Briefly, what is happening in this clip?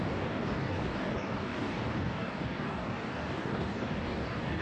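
Wind rushing over the microphone of a moving motorbike, with the engine and road noise underneath, steady throughout.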